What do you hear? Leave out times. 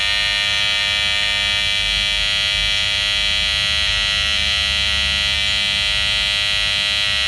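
Philco Dual Action Maxx PCR12P hair clipper's motor running steadily at about 6,100 rpm, a constant high-pitched buzz. The machine has been freshly cleaned after running stiff.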